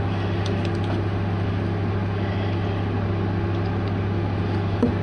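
A steady low hum over quiet room tone, with a few faint taps as a plastic hand mirror is handled, and one sharp click near the end.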